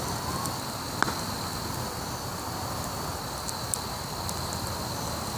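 Wood campfire burning with a low, steady rush. One loud, sharp pop comes about half a second in, and two smaller pops follow later.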